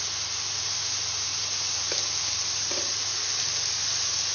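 Steady hiss of soya chunks cooking in an aluminium pan on a gas stove, over a low steady hum, with one faint click about two seconds in.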